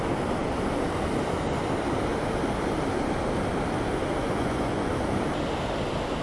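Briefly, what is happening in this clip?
Steady rush of river water pouring over a concrete low-head dam, with some wind on the microphone.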